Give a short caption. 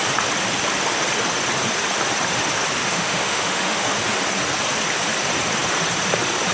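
Small forest stream running steadily over rocks.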